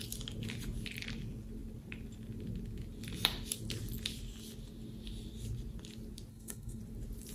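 Plastic piping bag crinkling and crackling in a hand while red slime is squeezed out of it, with small sticky squishes. There is one sharp click about three seconds in.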